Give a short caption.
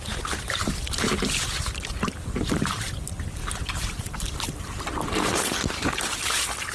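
Rubber boots sloshing and splashing through shallow muddy water and soft mud, in irregular steps.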